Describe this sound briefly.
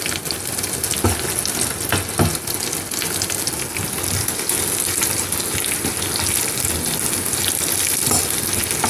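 Hot oil sizzling steadily in a small steel pan as a tempering of chana dal, garlic and dried red chillies fries over a gas flame. A spoon stirs it, clicking against the pan several times.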